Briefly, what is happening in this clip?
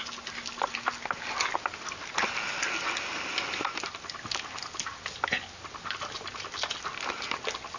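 A Miniature Pinscher chewing and biting raw chicken: irregular crunching and chomping, with a few louder sharp crunches.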